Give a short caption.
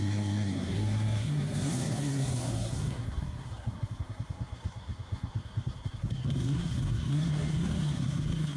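Small youth ATV engine revving up and easing off over and over as it is ridden.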